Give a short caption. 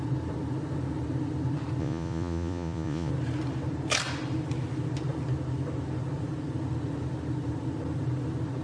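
A Weil-McLain gas-fired hot water boiler running at high fire: a steady low hum and rumble.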